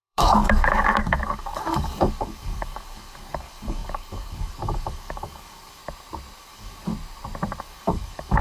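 Irregular hollow knocks, bumps and clatter of gear being handled against plastic fishing kayak hulls, starting about half a second in. A louder bump comes near the end.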